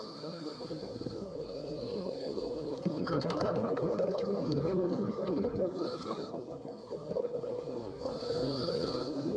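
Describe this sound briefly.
A scuba diver breathing through a regulator underwater, heard through the camera's underwater housing.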